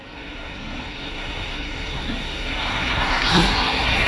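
Train of heritage passenger carriages rolling past along the platform: a steady rumble and hiss of wheels on rails that starts faint and grows gradually louder.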